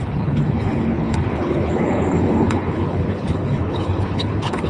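Steady rumble of road traffic, with a faint tick or two.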